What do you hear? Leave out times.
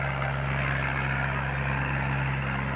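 Fiat 480 tractor's diesel engine running steadily under heavy load as it drags a disc harrow through ploughed ground, with a crowd shouting over it.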